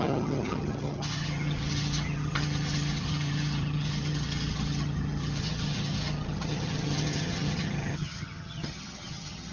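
Electric arc welding on a steel roof beam: a steady buzzing hum with a hiss over it, cutting off about eight seconds in.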